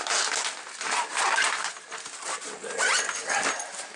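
A nylon backpack being packed by hand: fabric rustling and scraping, with a few short zipper runs.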